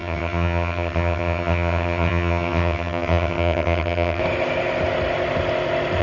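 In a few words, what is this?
machine motor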